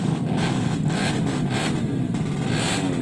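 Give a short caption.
Drag-race motorcycle engine revving hard and repeatedly, its pitch rising and falling with each throttle blip, with a few sharp cracks among the revs.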